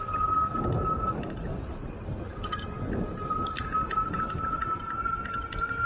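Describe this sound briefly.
Aventon Level e-bike's rear hub motor whining at a thin, steady pitch in long stretches, creeping slowly higher, over wind and tyre noise. Scattered light ticks and a few dull thumps.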